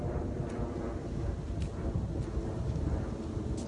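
Wind buffeting the microphone of a handheld phone, a low rumble that rises and falls, with a few faint clicks.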